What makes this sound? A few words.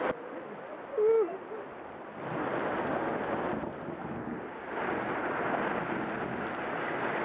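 rain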